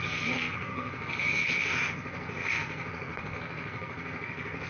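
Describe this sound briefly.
Hands rubbing and tossing a dry, crumbly gujiya filling of roasted khoa, semolina and sugar in a large steel bowl: several soft gritty swishes, with a couple of light clinks of a small steel bowl against the big one. A steady low hum runs underneath.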